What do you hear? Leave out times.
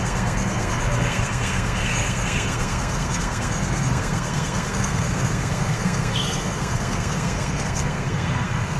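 Sandpaper rubbed by hand against a small metal flashlight part: faint scratching over a steady low rumble of background noise.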